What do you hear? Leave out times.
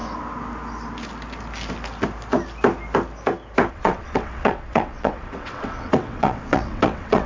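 Wooden rammer tamping moulding sand into a wooden moulding box.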